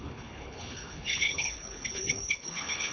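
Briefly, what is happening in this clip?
Steam-hauled train rolling slowly past with a low rumble.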